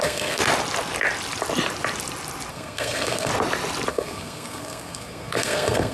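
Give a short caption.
A spoon stirring and folding chopped sisig with mayonnaise in a glass bowl: soft wet, crunchy mixing noise broken by a few short knocks and scrapes.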